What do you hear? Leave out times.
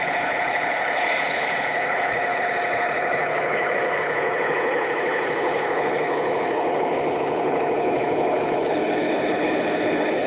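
Simulated diesel truck engine running steadily, played by the sound module of a 1:14-scale RC American-style logging truck, with a few short hisses along the way.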